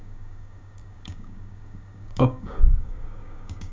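A few faint, sharp computer mouse clicks, with a single low thump about three-quarters of the way through as the loudest sound.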